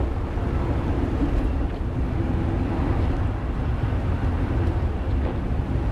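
Penang Hill funicular railcar climbing the track, giving a steady low rumble of wheels on the rails as heard from the driver's cab, with a few faint clicks near the end.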